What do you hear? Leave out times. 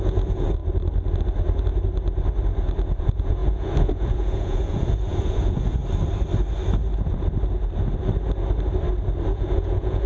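Steady wind rush over the microphone and tyre hum from a road racing bike ridden at race speed.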